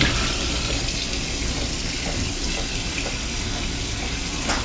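Kitchen tap running steadily into a sink, with a couple of faint knocks.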